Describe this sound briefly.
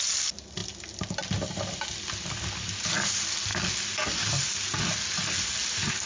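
Sliced mushrooms and halved cherry tomatoes sizzling in oil in a nonstick skillet, with a utensil stirring and clicking against the pan now and then.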